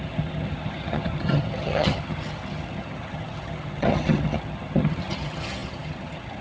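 Putty knife working wall filler: a few short scrapes a second or two in, then a sharp knock about three and a half seconds in followed by two lighter knocks.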